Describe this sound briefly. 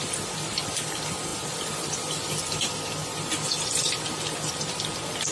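Banana-flower vadais deep-frying in hot oil: a steady sizzling hiss with scattered crackles and pops.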